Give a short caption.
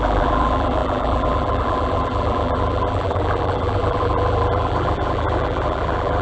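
Atlas 1602 wheeled excavator's diesel engine running steadily.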